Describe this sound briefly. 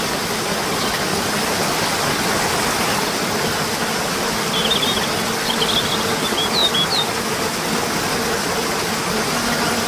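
Steady rush of a waterfall.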